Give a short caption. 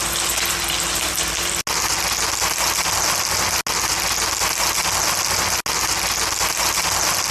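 Whole yellow croaker pan-frying in hot oil.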